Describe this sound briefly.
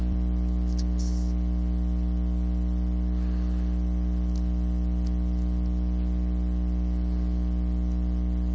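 Steady electrical mains hum with a stack of even overtones that does not change, with a few faint, brief ticks on top.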